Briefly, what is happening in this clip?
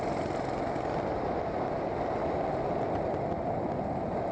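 Mini chopper bike's small engine running as it is ridden, a steady drone.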